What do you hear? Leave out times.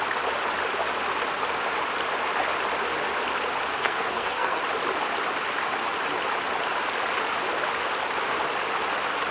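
Shallow woodland stream flowing, a steady babble of running water.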